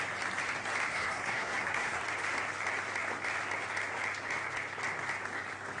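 Applause from a seated audience and a standing male choir, many hands clapping together, thinning out near the end.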